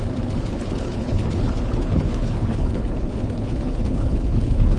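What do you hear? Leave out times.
Steady low rumble of a car's engine and its tyres on a wet road, heard from inside the cabin, with rain hitting the windshield in scattered small ticks.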